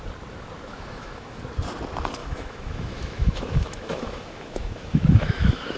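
Wind rumbling on the microphone, with scattered low thumps and rustles that are loudest about five seconds in.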